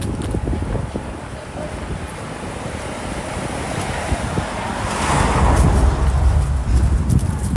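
Footsteps shuffling through dry fallen leaves on a pavement, with wind rumbling on the microphone. The leaf rustle grows louder and crackly in the second half.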